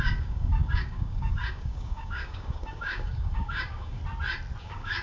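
Poultry calling in a steady series of short calls, about two a second, over a low rumble.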